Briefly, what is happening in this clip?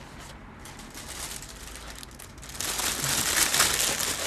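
Clear plastic packaging bag crinkling and crackling as it is handled and worked open.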